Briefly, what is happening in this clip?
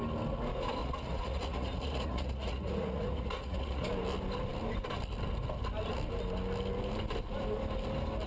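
Toyota pickup rally truck's engine under hard acceleration, heard from inside the cab: the revs climb and drop again and again as it shifts through the gears. Throughout there is a constant low rumble with frequent short rattles and knocks from the truck running over a rough dirt track.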